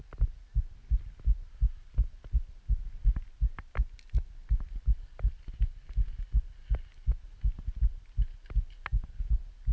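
Rhythmic low thumping on the camera microphone, about three thumps a second, with faint ticks above it.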